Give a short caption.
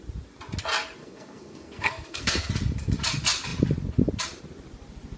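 Fanimation Benito ceiling fan running with a steady low hum and air noise.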